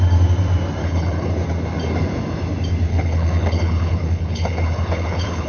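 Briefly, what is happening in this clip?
Mugunghwa-ho passenger train, hauled by a diesel locomotive, passing over a level crossing.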